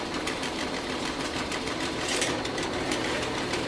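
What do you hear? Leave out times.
Drill press running steadily as a number 7 twist bit cuts into steel tubing, drilling tap holes for 1/4-20 bolts. A few short sharp clicks stand out.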